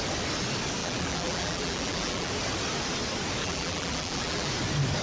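A steady, even hiss with no distinct events. Just before the end a few brief low sounds rise over it.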